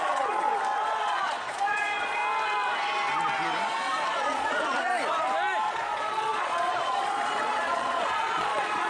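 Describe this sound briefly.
A crowd of spectators shouting and yelling all at once, a steady din of many overlapping voices with no single voice standing out.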